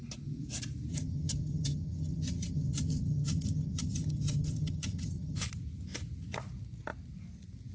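Machete chopping and shaving strips off a raw bamboo shoot in quick, sharp strokes, about three a second, with one harder chop about six and a half seconds in, over a steady low rumble.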